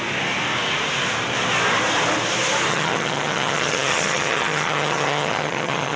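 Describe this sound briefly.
UMP dirt modified race cars' V8 engines running at racing speed around a dirt oval. The engine noise is loud and continuous, swelling and easing a little as cars go by.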